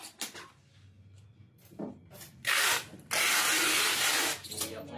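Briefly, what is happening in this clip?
Packing tape pulled off a handheld tape dispenser in about six ripping strips as a cardboard box is taped shut.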